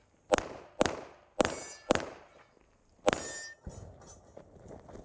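Pistol fired at steel targets: four quick shots about half a second apart, then a fifth after a pause of about a second, the last followed by a brief metallic ring from the struck steel plate.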